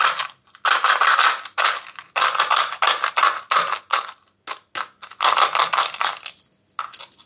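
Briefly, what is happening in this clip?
Tic Tac mints clattering out of their plastic box into a palm: a rapid rattle of many small hard clicks in several shaken bursts.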